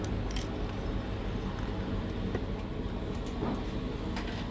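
Motorcycle engine running steadily while riding, with a low hum under road and wind noise and a few light clicks.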